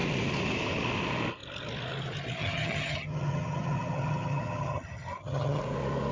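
Diesel engines of a tractor and a JCB 3DX backhoe loader running under load as the loader pushes soil with its front bucket: a loud, steady engine hum. The sound changes abruptly about one and three seconds in, and dips briefly about four and a half seconds in.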